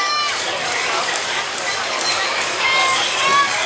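High-pitched shouted calls of Awa Odori dancers, with one long held call at the start and shorter calls about three seconds in, over steady crowd and street noise.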